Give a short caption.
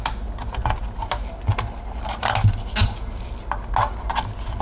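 Irregular small clicks and taps of plastic and metal as a pry tool and gloved fingers unclip a laptop's wireless-card antenna cables and pull them out of their routing clips, with a few louder snaps scattered through.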